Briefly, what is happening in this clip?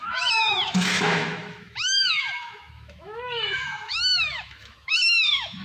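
Baby chicks peeping softly, many short high cheeps in quick succession.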